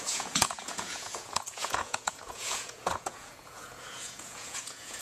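Irregular knocks and clicks of handling noise as equipment and camera are moved about on a workbench.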